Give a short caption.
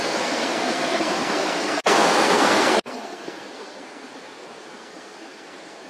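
Water of a rocky forest stream rushing over rocks and small cascades, a steady noise.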